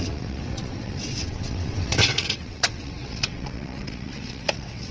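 Steady street-traffic rumble with several sharp clicks and light knocks spread through it, from a metal-rimmed glass steamer lid and a foam takeaway box being handled at a street food cart.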